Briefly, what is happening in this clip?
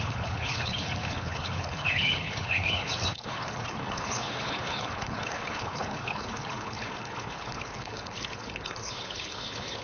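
Water trickling over pond rocks.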